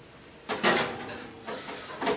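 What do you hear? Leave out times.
Metal baking tray and oven shelf scraping and rattling as a tray of ribs is slid out of the oven, in several short scrapes.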